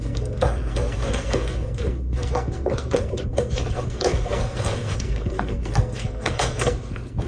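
Kitchen scissors snipping through plastic meat packaging, with the wrap crinkling as the packs of chicken drumsticks are handled: a string of irregular sharp clicks and rustles.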